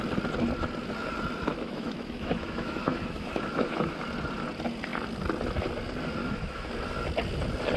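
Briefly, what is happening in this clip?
YT Capra mountain bike descending a dirt forest trail, heard from a camera mounted on the bike: tyres rolling over dirt and roots, the frame and parts rattling over bumps, and wind on the microphone. A high buzz comes and goes throughout.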